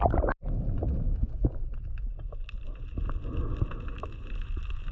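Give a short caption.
Muffled underwater sound through an action camera's housing.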